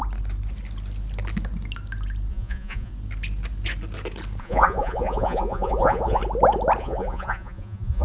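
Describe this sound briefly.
Soaked foam sponges squeezed and pressed in a basin of soapy water, squelching and crackling as water pours and drips off them.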